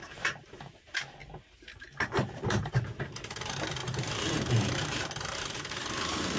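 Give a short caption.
Sailing yacht's sheet winch and rigging being worked while the sails are set.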